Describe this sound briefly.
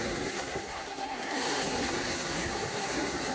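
Snowboard sliding and carving down groomed corduroy snow: a steady, rough scraping rumble of the board on the snow.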